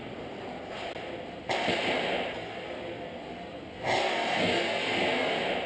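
Hockey skate blades scraping and carving on the ice during play, a rough hiss that jumps louder about one and a half seconds in and again about three and a half seconds in.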